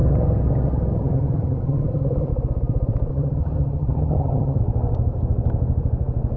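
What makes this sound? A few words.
motorcycle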